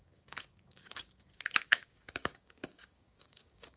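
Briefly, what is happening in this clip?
Neon slime being pulled out of a plastic heart-shaped pot and stretched by hand.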